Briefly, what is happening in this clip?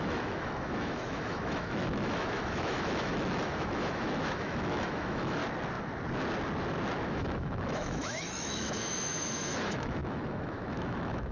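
RC trainer plane's engine and propeller running, with wind rushing over the cowl-mounted camera's microphone: a loud, steady noise.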